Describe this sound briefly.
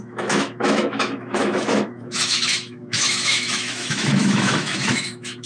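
Indistinct voices with intermittent clattering and knocks, over a faint steady hum.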